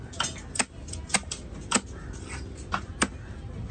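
A heavy fish-cutting knife chopping through fish flesh and bone into a wooden log chopping block, about six sharp chops at an uneven pace.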